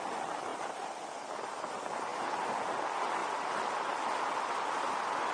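Steady rushing noise of a motorbike riding along a road: mostly wind over the microphone, with road and engine noise beneath and no clear engine note.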